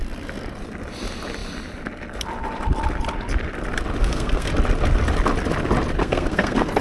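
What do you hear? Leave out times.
Electric mountain bike riding over a rocky technical trail: tyres crunching and scraping on rock, with frequent knocks and rattles from the bike, over a constant low rumble of wind on the action camera's microphone.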